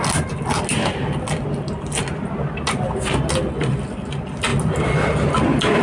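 A person chewing crunchy raw greens close to the microphone, with a run of sharp, separate crunches. Near the end the chewing gets louder and wetter as a fresh handful goes into the mouth.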